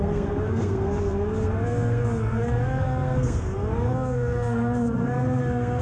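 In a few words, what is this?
snowmobile engine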